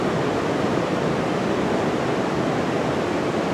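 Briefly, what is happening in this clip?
Steady rush of falling and running water from a small waterfall over a weir.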